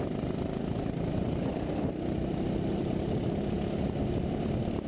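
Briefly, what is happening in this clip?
Go-kart engine heard from onboard, running hard around the track, its revs rising and falling through the corners.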